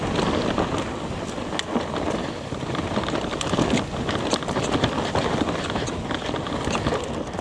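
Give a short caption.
Wind buffeting the camera microphone over the crunch of mountain-bike tyres rolling down loose, dry dirt, with scattered clicks and rattles from stones and the bike.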